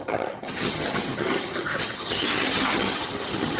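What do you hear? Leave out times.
Christmas wrapping paper being torn and crinkled by hand in a series of rough rips.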